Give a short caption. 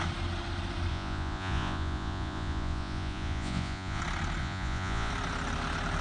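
Massey Ferguson 385 tractor's four-cylinder diesel engine working while the tractor is stuck in mud, its pitch sagging before the sound fades out. After a break it runs steadily again.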